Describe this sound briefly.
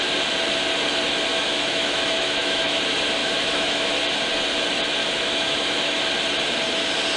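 12 V diesel air heater running, its fans giving a steady whir with a constant hum and whine over it, on a heater the owner suspects is faulty.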